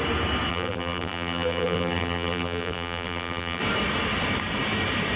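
Steady hum and hiss of a PKP Intercity passenger train at the platform, with a faint whine that comes and goes.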